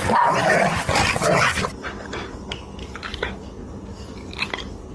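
A dog barking several times in quick succession, then, about two seconds in, only a few soft scattered clicks of a dog chewing.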